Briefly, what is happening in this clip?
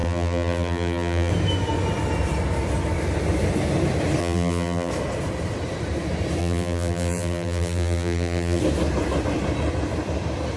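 Freight cars of a passing freight train, covered hoppers and tank cars, rolling by at steady speed.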